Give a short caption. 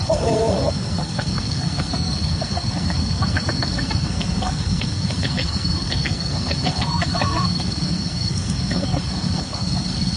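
Red junglefowl clucking softly now and then, a few short calls spread through, over a steady high insect drone that breaks off briefly at times.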